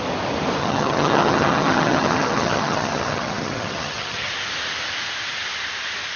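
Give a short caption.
Sea surf.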